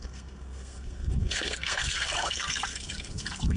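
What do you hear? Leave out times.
Irregular clicks, cracks and scrapes of hands and a knife working the hard shells of small spiny lobsters.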